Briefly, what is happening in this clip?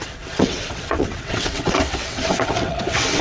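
A BabyBjörn One Air mesh baby carrier being handled.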